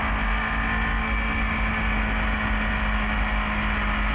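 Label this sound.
motorcycle engine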